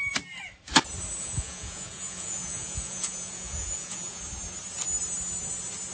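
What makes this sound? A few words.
rooster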